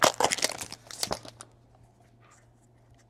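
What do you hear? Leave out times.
Plastic trading-card pack wrappers and packaging crinkling and tearing as packs of Panini XR football cards are handled and ripped open, in irregular bursts with short pauses.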